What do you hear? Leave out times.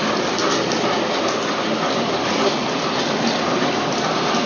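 Steady rain falling, with single drops ticking sharply on nearby surfaces.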